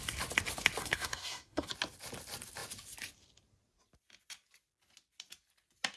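A screwdriver working cross-head screws out of a Honda XL175's magnesium clutch cover. There is a run of small scratchy clicks and scrapes for about three seconds, then only a few scattered clicks.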